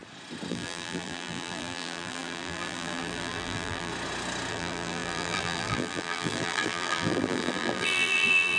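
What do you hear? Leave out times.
Small single-cylinder petrol engine of a motorised rail trolley running as the trolley travels along the track.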